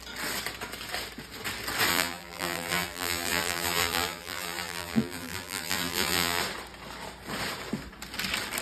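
Gift wrapping paper being torn by hand off a large cardboard box, a series of irregular rips and crinkles.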